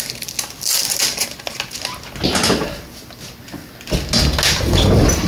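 Scattered handling noises at a workbench: a few sharp clicks and knocks, then a low rumbling scuff near the end.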